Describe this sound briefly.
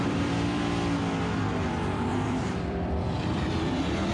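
Drag-racing car engine running loud throughout. It starts as a steady rumble.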